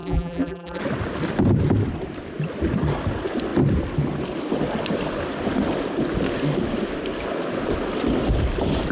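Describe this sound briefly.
Kayak being paddled into a small river rapid: rushing water along the plastic hull and paddle strokes in the water. Wind buffets the microphone in uneven low thumps.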